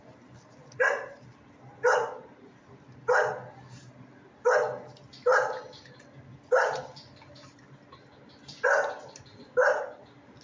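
A dog barking, eight single barks about a second apart with a pause in the middle, each ringing briefly off the hard walls of a shelter kennel.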